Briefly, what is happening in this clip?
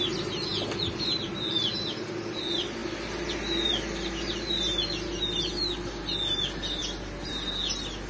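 Chicks peeping.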